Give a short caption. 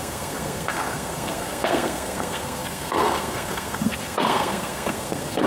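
Tennis ball struck by rackets in a rally on a clay court.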